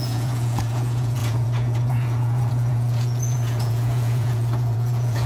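Electric garage door opener running as a sectional overhead garage door closes: a steady low hum with light clicking and rattling. It stops abruptly about five seconds in, as the door reaches the floor.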